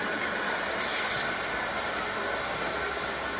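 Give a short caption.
Steady mechanical din of a funfair.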